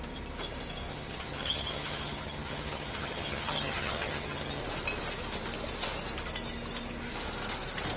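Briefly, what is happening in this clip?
Natural-gas garbage truck's engine and hydraulics running with a steady hum while its load of recyclables is dumped, cardboard, bottles and cans clattering and clinking onto the pile.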